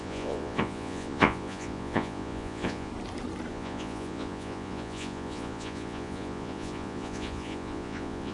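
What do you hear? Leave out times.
Wooden spoon stirring curry and rice on a ceramic plate.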